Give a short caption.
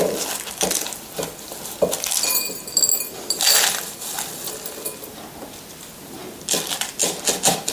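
A plant cutting being eased out of its cup of granular Fluval Stratum substrate: faint, intermittent crinkling of the cup and rustling, clicking patter of loose granules.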